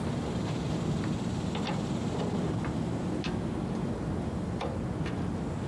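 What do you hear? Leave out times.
A ratchet wrench and socket working the small retaining bolt of a Jeep Wrangler JK's rear wheel speed sensor.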